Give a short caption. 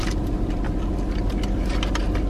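Close-up chewing of a hard-crusted ciabatta sandwich and crinkling of its paper wrapper and napkin.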